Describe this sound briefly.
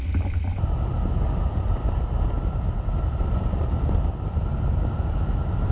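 Revo light-sport trike's engine and propeller running steadily under a heavy low rumble.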